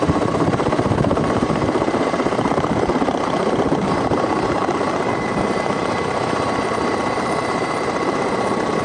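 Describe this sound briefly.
Military helicopter noise.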